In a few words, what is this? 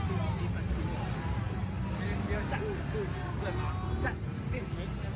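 crowd chatter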